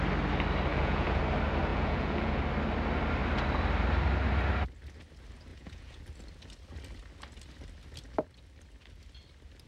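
A car running and driving, a steady rumbling engine-and-road noise that cuts off suddenly about four and a half seconds in. Then a quiet dining room with light clinks of dishes and cutlery, and one sharper clink near the end.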